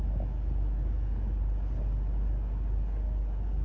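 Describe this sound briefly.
Steady background rumble and hiss with a strong low hum underneath, unchanging throughout.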